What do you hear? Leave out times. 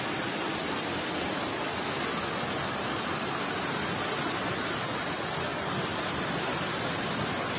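Floodwater rushing through a street as a fast, muddy torrent, a steady even rush of water with no pauses.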